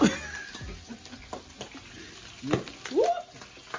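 Pieces of pigtail frying in hot oil in a stainless sauté pan: a steady sizzle broken by sharp spattering pops as they are turned with a metal spatula. Two short vocal exclamations, one just after the start and one about three seconds in, are the loudest moments.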